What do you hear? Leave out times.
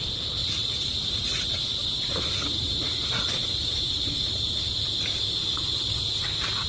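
Steady high-pitched insect chorus.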